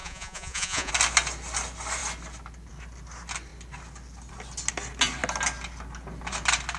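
Scattered light clicks and rustles of an electrical cable being pulled through the frame of an infrared barrier tower, the cable knocking and sliding against the frame.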